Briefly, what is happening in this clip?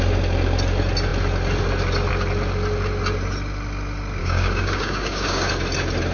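Diesel engine of heavy earthmoving machinery running steadily at low engine speed.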